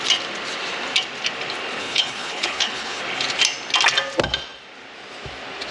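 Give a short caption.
Scattered metal clicks and clinks as the screw of a piston compressor clamp is worked on a front brake caliper, pushing the piston back into its bore.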